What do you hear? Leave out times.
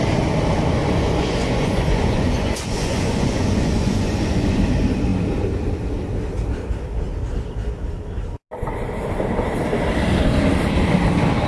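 Indian local train coaches of MEMU type running past at close range: steady, loud wheel and rail noise.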